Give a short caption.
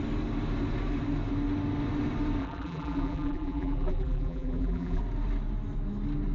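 CAT loader's diesel engine running steadily under load while pushing snow.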